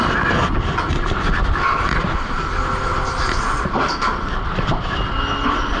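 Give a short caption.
Low engine rumble under a string of knocks and clanks.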